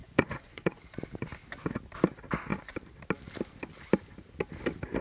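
Small RC toy car clattering as it spins on a hard floor: irregular clicks and knocks, several a second.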